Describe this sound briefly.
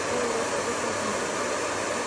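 Handheld hair dryer blowing steadily, drying a dog's coat after its haircut.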